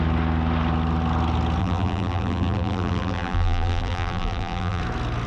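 Propeller airplane engine running at a steady pitch, getting gradually quieter, with a brief low bump about three and a half seconds in.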